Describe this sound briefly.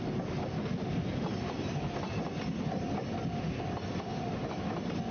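JR Freight train hauled by an EF81 electric locomotive passing close by, its container flat wagons clicking and rattling steadily over the rail joints. A level-crossing alarm rings as a steady tone all the way through.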